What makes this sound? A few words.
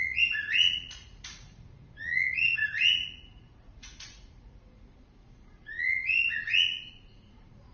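bird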